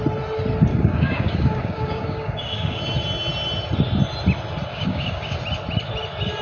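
Low, uneven rumble of a departing passenger express train as it pulls away. A bird chirps once about a second in, then repeatedly, about twice a second, over the last few seconds.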